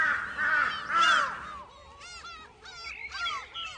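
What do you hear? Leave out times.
Birdsong.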